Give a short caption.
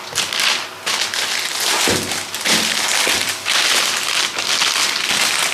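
Clear plastic shrink wrap being torn and peeled off a cardboard product box, crinkling in irregular bursts, with a few soft thumps as the box is handled and set down on the table.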